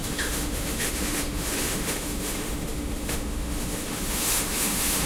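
Rustling and scraping as a package of polvilho (cassava starch) is handled over a wooden bowl, the rustle growing denser in the second half, over a steady low hum.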